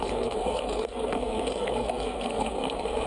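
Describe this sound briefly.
Rumble, wind and rattle of a camera riding along on a mountain bike over a gravel forest track, with tyres crunching on loose gravel and sharp clicks from bumps.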